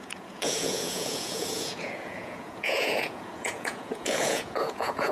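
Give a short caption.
An adult making a breathy, hissing "keu~" noise at a baby to make her laugh.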